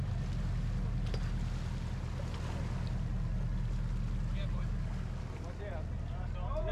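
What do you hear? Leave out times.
A charter boat's engine idling with a steady low drone throughout.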